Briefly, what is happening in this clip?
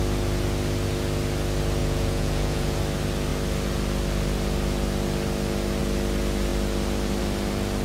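Steady electrical hum with several steady tones, over a constant hiss. No other sound is present: this is the noise floor of a transfer of a silent film that has no recorded soundtrack.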